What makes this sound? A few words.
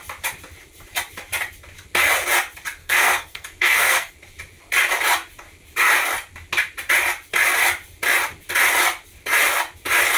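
trowel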